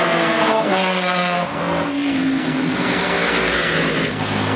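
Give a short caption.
Several race cars driving past one after another at racing speed. Their engine notes rise through the gears, breaking off at each upshift, and fall again as they lift or brake.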